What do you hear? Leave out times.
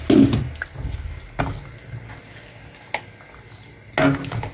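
A stirring utensil knocking against the metal cooking pot.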